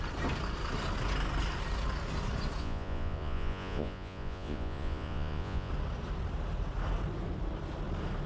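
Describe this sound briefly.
Eicher Terra 16 tipper truck's diesel engine running in the cab as the truck drives over a rough, rocky dirt track: a deep, steady rumble with the cab rattling.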